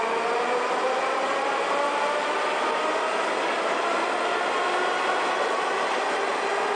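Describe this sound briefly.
Moscow Metro train pulling out of the station and accelerating away.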